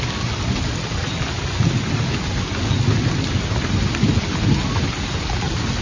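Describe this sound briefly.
Wind buffeting the microphone: a gusty low rumble that swells and fades.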